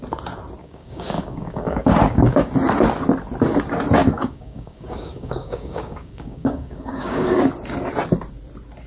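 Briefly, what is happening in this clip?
Handling noise of a pair of leather knee-high boots being moved and set down on their shoe box: irregular knocks and rustling of leather.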